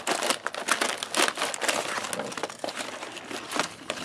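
Paper ration bag and the wrapped packets inside it crinkling and rustling as hands pull the items out, in quick irregular rustles.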